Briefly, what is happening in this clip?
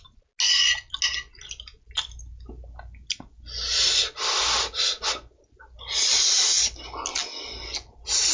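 A person chewing a mouthful of jjapaguetti noodles (black-bean-sauce instant noodles with melted mozzarella) and breathing heavily.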